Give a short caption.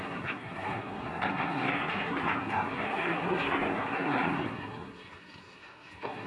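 Hollow-steel folding sliding gate running on its wheels along a curved steel rail.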